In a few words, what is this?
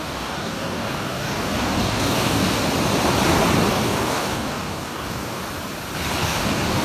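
ocean waves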